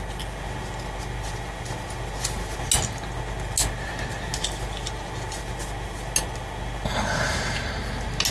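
Small plastic clicks and snaps as a pointed metal tool prises open the housing of a small rocker switch. Two sharp clicks come a little under a second apart, then fainter clicks and a short scrape.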